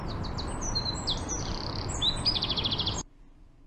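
Songbirds singing outdoors: a string of clear whistled notes and glides, then a fast trill, over a steady outdoor hiss. The sound cuts off abruptly about three seconds in.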